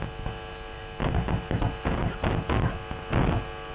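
Steady electrical mains hum, with a run of irregular clicks and crackles from about a second in until shortly before the end.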